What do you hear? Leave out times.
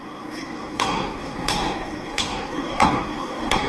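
Blacksmith's hammer striking a red-hot steel bar on the anvil horn.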